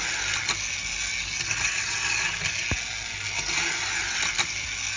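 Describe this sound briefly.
N-gauge model bus powered by a small model-railway motor unit, running laps around a tiny loop of metal track. It makes a steady high-pitched whirring hiss from the motor and the wheels on the rails, with occasional sharp clicks.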